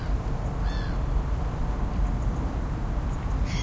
Mayflower Park soundscape
Distant gulls, boats and traffic.
Zoom F3, Pluggy XLR mics